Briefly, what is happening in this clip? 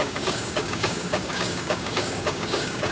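Steam traction engine running.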